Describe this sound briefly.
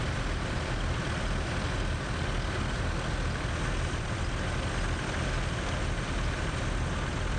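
Tractor diesel engines running steadily as the tractors pull mounted ploughs through the field.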